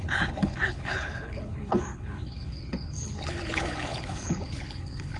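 Small wooden sampan being paddled across a canal: irregular paddle dips and water splashes, with a single sharp knock about two seconds in. Insects sound steadily in the background.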